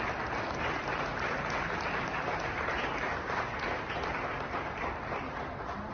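Audience applauding, a dense patter of many hands clapping that slowly fades toward the end.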